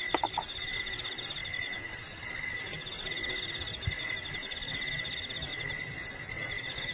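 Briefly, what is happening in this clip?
Chorus of insects chirring steadily.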